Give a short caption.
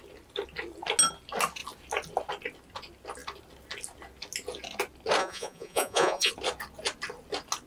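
Close-miked chewing of chewy tteokbokki rice cakes and fried food: a dense run of short smacking and clicking mouth sounds.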